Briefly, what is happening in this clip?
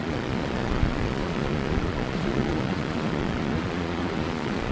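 Shallow river rapids rushing steadily, with low wind buffeting on the microphone.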